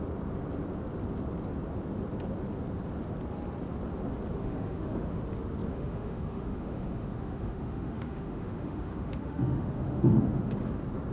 cracking ice of the frozen spree river, some joggers, dry leaves of a tree rustling in the wind, distant drone from the power station klingenberg
the city, the country & me: january 26, 2014